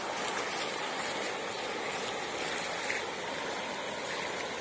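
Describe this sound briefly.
Floodwater rushing steadily across a road, a continuous even rush of running water.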